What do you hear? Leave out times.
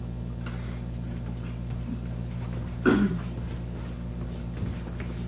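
Steady low electrical hum under scattered knocks and clicks.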